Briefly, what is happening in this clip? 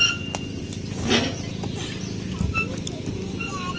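Outdoor playground ambience: scattered children's voices and calls at a distance, with a few short high chirps, over a steady low hum.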